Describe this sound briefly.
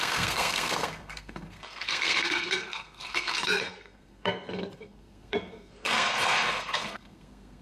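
Ice cubes scooped from a freezer ice bin and dropped into insulated stainless-steel water bottles, clattering in three loud bursts.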